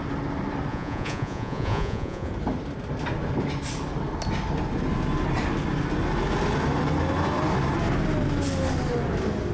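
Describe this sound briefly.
The old LAZ-695T bus heard from inside while it drives.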